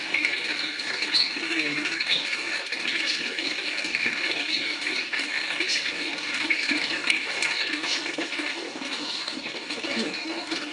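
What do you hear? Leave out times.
Water pouring steadily from a tap in a thin stream, splashing into a tiled tank full of water.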